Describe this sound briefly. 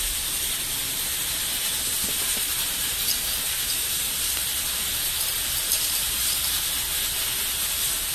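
Steady high-pitched hiss of recording noise.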